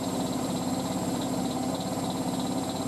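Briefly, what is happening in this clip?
Hotpoint 9530W washing machine spinning a load of towels at speed, a steady motor whine with the cabinet vibrating on worn shock absorbers.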